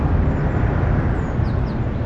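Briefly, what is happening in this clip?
Outdoor town ambience: a steady low hum of distant traffic with a few faint bird chirps.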